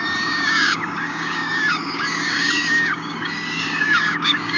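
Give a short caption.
Downy peregrine falcon chicks begging while an adult feeds them.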